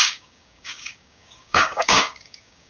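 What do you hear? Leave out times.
Irregular metallic clinks, clicks and short scrapes from a Honda snowblower's recoil starter being taken apart by hand, as a screwdriver works at the starter reel inside its metal housing.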